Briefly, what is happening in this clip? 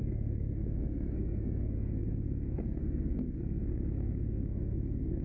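Fire engine's diesel engine running steadily while parked, a loud even rumble with a fast regular throb.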